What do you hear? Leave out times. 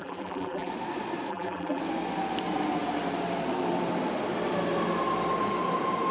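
BART train led by an Alstom-built C1 car pulling into a station platform, growing louder as it comes alongside. Its whine slides down in pitch as it slows.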